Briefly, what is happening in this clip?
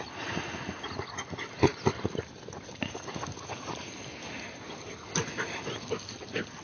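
Hunting hounds snuffling and panting as they cast about nose-down for hare scent, over irregular footsteps and knocks on loose stones, with a few sharper knocks standing out.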